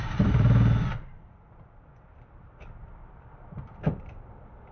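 Cordless drill running for about a second as it backs a screw out of a VHS deck's metal chassis, then stopping. A single sharp click about four seconds in.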